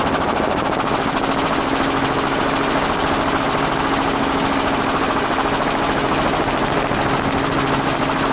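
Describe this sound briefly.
Helicopter in flight heard from inside the cabin: loud, steady engine and rotor noise with a few steady engine tones.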